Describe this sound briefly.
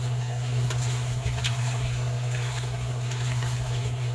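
Small electric motor of a miniature homemade concrete mixer running with a steady low hum, turning the drum, with faint ticks and rattles over it.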